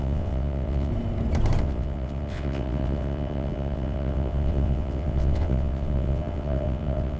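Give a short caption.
Interior running sound of a CNG-powered Isuzu Erga city bus (PDG-LV234N2 modified) on the move: a heavy engine and drivetrain rumble.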